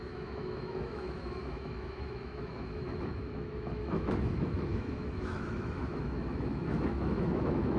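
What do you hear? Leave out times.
Tokyu new 5000 series electric train with a Hitachi IGBT-VVVF inverter running at speed, heard from inside the passenger car.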